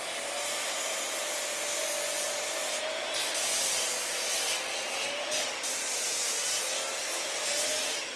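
Bosch sliding mitre saw running and crosscutting hardwood boards (walnut and maple), the blade's whine wavering steadily under the cutting noise. The noise starts suddenly just after the start, then drops away near the end as the blade winds down.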